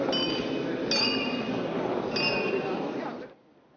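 Wine glasses clinking in a toast: three clear ringing clinks over crowd chatter, and the sound cuts off suddenly near the end.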